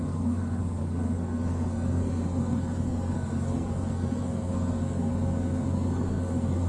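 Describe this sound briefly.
Komatsu PC200-8 amphibious excavator's diesel engine running steadily under hydraulic load while the long arm swings the bucket into a trench.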